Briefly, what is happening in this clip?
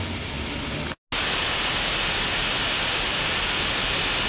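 Standing steam locomotive giving off a steady hiss with a low rumble.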